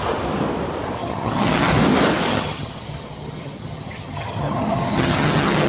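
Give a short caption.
Small waves lapping and washing up a sandy beach.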